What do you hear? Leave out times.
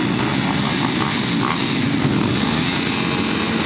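Many motocross bikes' engines running together at high revs, a dense, steady engine noise.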